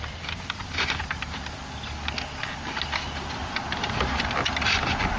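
Light plastic clicks and scrapes, irregular and busier near the end, from fingers working the clips and electrical connector on the back of a Mercedes R129 tail light assembly, over a low steady hum.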